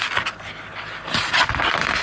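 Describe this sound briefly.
Hardcover picture-book page being turned by hand.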